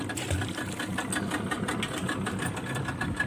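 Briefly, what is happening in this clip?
Fishing boat's engine running steadily at low revs with a fast, even chug.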